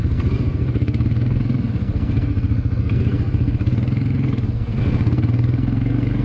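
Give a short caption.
ATV (quad bike) engine running steadily while riding.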